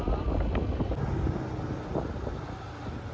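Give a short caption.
Wind buffeting the microphone over the low rumble of a running vehicle engine.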